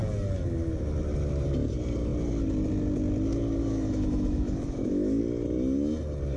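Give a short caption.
Dirt bike engine revving and easing off under changing throttle while riding: first a two-stroke Husqvarna under a steady hiss.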